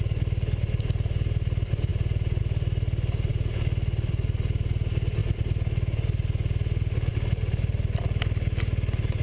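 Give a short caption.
Motorcycle engine idling steadily at a standstill, a continuous low rumble.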